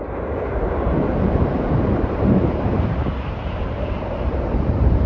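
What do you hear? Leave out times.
Tokaido Shinkansen high-speed train passing at speed along a river viaduct and bridge.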